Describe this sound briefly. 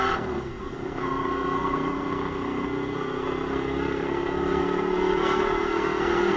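Romet Ogar Caffe 125's single-cylinder engine pulling away and accelerating.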